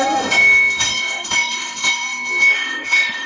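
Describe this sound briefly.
Brass hand bell rung over and over in a Hindu puja, its clapper striking again and again to keep up a steady high ring, with crowd voices underneath.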